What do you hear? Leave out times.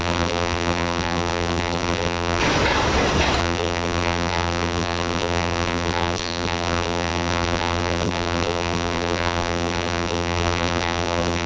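The paddle steamer Stadt Luzern's steam engine running steadily, its cranks and connecting rods turning, heard close up in the engine room.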